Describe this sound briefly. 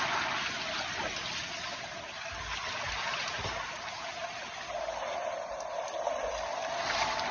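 River water running steadily, a continuous rush and trickle of moving current, with a few faint clicks.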